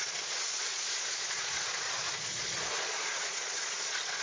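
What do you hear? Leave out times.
Steady rush of wind over a camcorder's microphone, mixed with skis running over packed snow, while skiing fast downhill.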